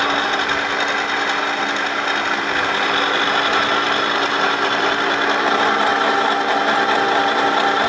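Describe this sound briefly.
An 18 mm four-flute HSS end mill on a conventional milling machine plunge-cutting into 20 mm ST 41 mild steel under hand feed. It makes a loud, steady cutting noise with several whining tones, over the hum of the running spindle.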